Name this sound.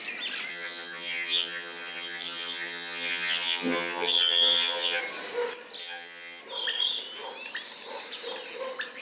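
birds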